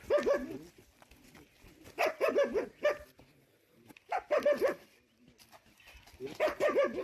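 A dog barking in four short runs of quick barks, each run about a second long and a second or so apart.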